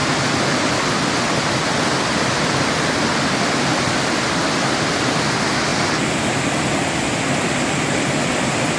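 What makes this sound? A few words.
waterfall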